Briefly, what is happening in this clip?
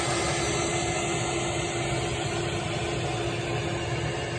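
Honeybee colony buzzing, a steady drone with one held pitch, from bees massed on exposed comb in an opened irrigation valve box.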